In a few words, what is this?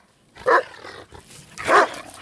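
dog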